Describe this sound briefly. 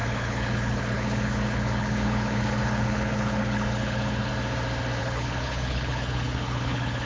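JLG 80-foot boom lift's engine running steadily at a constant speed, a low even hum, likely working the hydraulics as the boom is raised.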